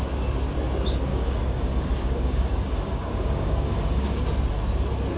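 Steady low background rumble with a few faint ticks.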